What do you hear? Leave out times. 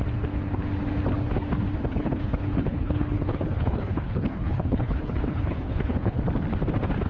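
Ultralight aircraft's engine running steadily in flight, with heavy wind rush on the microphone.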